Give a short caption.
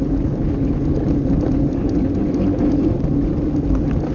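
Steady rush of wind on the microphone of a handlebar-mounted camera on a racing bicycle moving at speed, mixed with the rumble of tyres on the road.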